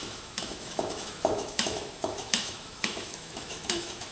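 Spatula scraping and knocking against a stainless steel mixing bowl as stiff pound cake batter is pushed out into a tube pan: a quiet series of short clicks and knocks, about two a second.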